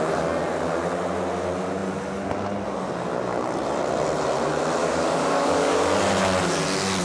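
Several 500cc single-cylinder speedway bike engines racing together, their pitch rising and falling as they rev through the turns, with one falling sweep near the end as a bike goes by.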